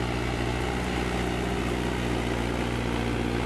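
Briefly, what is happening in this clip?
Farm tractor's diesel engine running steadily under load while pulling a disc harrow through the soil, with a few abrupt changes in level.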